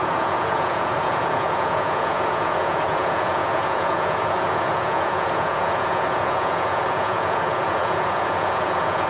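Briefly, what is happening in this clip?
Metal lathe running steadily, with a constant whine from its drive over an even mechanical din, having spun up just before.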